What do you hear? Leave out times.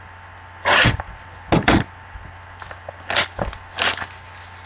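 A cardboard trading-card box handled on a table.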